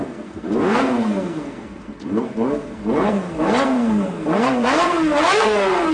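Kawasaki ZX25R 250 cc inline-four fitted with an Arrow Pro Race exhaust, revved hard while standing still: it idles, then takes about six quick throttle blips that shoot up in pitch and drop back. The last rev falls slowly back to idle near the end.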